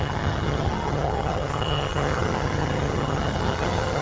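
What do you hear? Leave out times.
Hero Xpulse 200 motorcycle engine running at riding speed, with steady road and wind noise.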